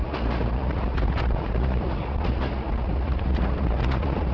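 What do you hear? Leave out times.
Loud wind buffeting the microphone at an open window of a moving passenger train, over the steady running noise of the coach on the track, with many short clicks and clatter from the wheels on the rails.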